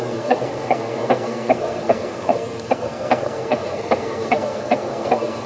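Ceiling fan running: a steady hum with a regular tick about two and a half times a second, and a faint high tone that slowly rises and falls.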